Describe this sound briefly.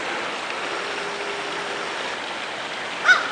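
A few short bird calls over a steady outdoor hiss of wind or moving water.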